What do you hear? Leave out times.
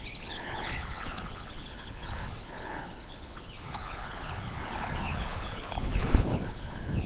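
Songbirds singing faintly, many short chirps and trills overlapping throughout.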